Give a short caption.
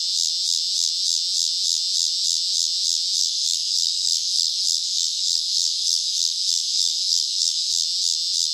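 Walker's annual cicada (Megatibicen pronotalis) male singing.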